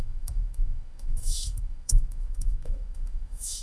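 Sparse, sharp clicks of a computer keyboard and mouse as a new row is typed into a table, over a steady low electrical hum. There are two short soft hisses, one in the middle and one near the end.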